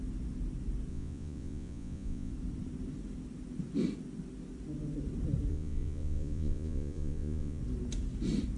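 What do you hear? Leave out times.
A steady low rumble with scattered knocks and plastic clatter from a front-loading washing machine's door and trim being handled and taken off.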